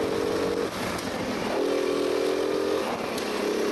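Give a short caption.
Go-kart engine heard from on board the kart.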